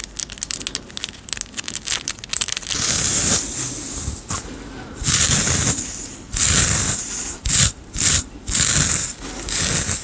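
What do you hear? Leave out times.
Long acrylic fingernails picking and scratching through hair close to the microphone, a dense fine crackling.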